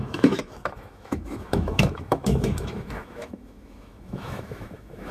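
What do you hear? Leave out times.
Irregular scraping, rustling and knocking as things are shifted about on a carpeted floor, with sharp knocks scattered throughout.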